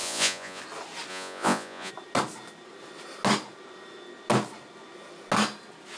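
Five sharp knocks, about a second apart, after a brief rustle near the start.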